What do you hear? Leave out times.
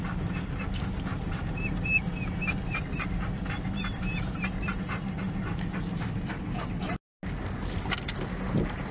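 Pickup truck cab noise while driving a dirt road: a steady low rumble with rattling and gravel clicks, and short high squeaks now and then.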